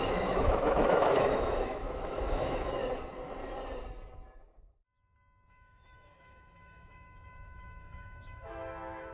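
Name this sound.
train horn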